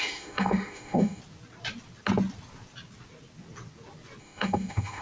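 A handful of faint, sharp computer mouse clicks, spaced irregularly, as cells are selected and a font-size menu is opened and chosen from; two or three come close together near the end.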